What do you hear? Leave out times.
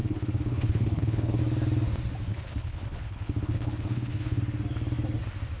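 A small engine running at a low, steady pitch in two spells.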